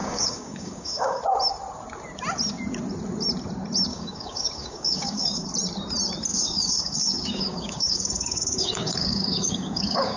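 Small birds singing, a steady stream of quick high chirps and twitters, with a couple of short, lower calls about one and a half seconds in and near the end.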